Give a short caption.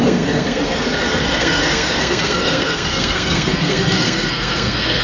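O gauge toy train pulling a string of tank cars on three-rail tinplate track, running with a steady rumble of wheels on the rails and the locomotive's motor.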